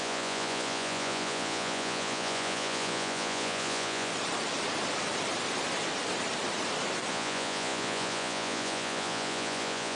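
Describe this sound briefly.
Steady, even hiss at a constant level, with no distinct events or voices in it.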